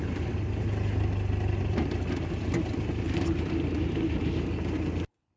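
A 1961 Land Rover's freshly rebuilt engine (rebored block, reground crank) running steadily while the vehicle drives on the road, with a few light rattles. The sound cuts off abruptly near the end.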